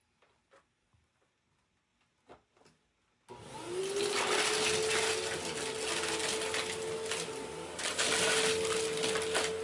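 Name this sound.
vacuum cleaner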